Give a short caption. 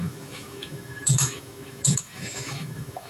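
Computer mouse clicking a few times, including quick double clicks, with near silence between the clicks.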